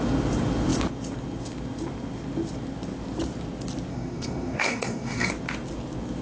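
Small seasoning jar shaken over a cream-cheese bagel: faint light ticks and taps of seeds and the jar. A few sharper clicks come about four and a half seconds in.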